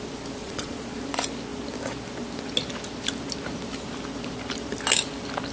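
Budgerigar nibbling a yogurt-topped waffle: small irregular beak clicks and crunches, with louder ones about a second in and near the end, over a steady low hum.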